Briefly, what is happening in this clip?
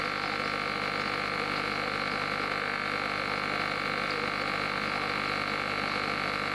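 Steady low hum of an aquarium's running filter equipment.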